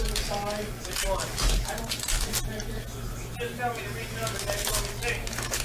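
Foil trading-card pack being handled and torn open, with crinkling and a sharp crackle about a second in, under a faint low voice.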